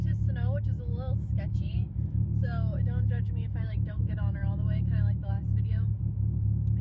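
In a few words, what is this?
car engine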